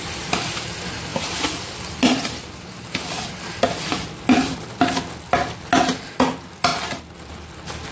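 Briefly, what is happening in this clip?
Wooden spatula scraping roasted vermicelli off a plate into simmering milk in a pan and stirring it in: irregular taps and scrapes over the low sizzle of the milk.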